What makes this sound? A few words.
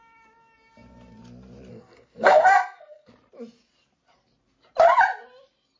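dog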